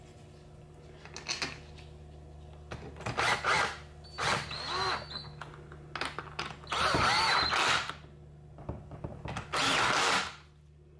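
DeWalt cordless drill driving the cap screws of a T5 transmission's extension housing home, running in several short bursts that speed up and slow down, with small clicks of the socket and bolts between them.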